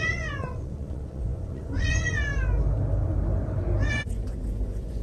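A cat meowing three times: two drawn-out meows that rise and then fall in pitch, and a shorter, flatter one about three and a half seconds in.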